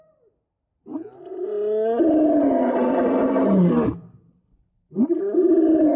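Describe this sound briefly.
White lion roaring.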